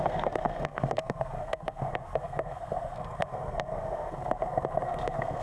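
Water as heard by an underwater camera in shallow water: a steady gurgling wash with many sharp irregular clicks and pops.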